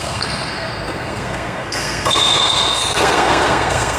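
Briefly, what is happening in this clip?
Badminton rackets striking a shuttlecock in a rally, a handful of sharp hits that echo around the hall.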